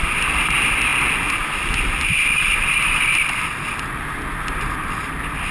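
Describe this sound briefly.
A rider's edges sliding and hissing over groomed snow, with wind rumbling on the microphone.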